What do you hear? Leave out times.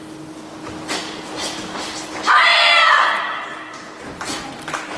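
Team kata performed in unison: loud shouted kiai from the three karateka together.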